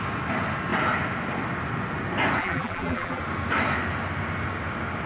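Steady rumble of heavy construction machinery running at a building site, with a few short scuffing sounds about every second and a half.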